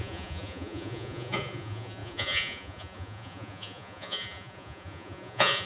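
Spoons clinking and scraping against ceramic plates and bowls during a meal: a handful of separate sharp clinks, the loudest near the end.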